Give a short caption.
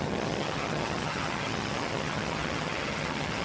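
F/A-18 jet engines running on a carrier flight deck.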